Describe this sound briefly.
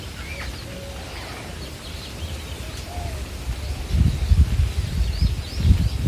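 Wind gusting on the microphone in low rumbles, with faint bird chirps in the background.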